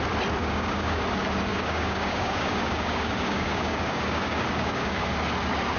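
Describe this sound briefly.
Diesel engine of a Shantui DH17C2 crawler bulldozer running steadily under load as it pushes rock, together with other heavy earthmoving machines working close by.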